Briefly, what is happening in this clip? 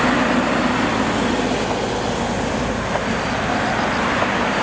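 JNR KiHa 66/67 diesel railcar set passing.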